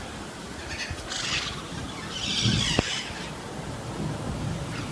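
White-throated magpie-jays giving two short harsh calls, about one and two seconds in, the second louder and ending in a sharp click.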